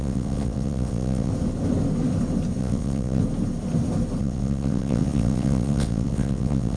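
Diesel shunting locomotive's engine running steadily, a low rumble heard from its cab, with a sharp click about six seconds in.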